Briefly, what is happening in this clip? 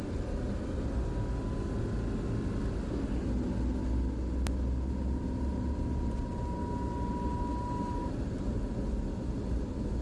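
Car driving, heard from inside the cabin.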